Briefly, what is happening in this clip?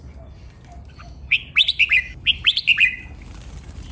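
Red-whiskered bulbul singing.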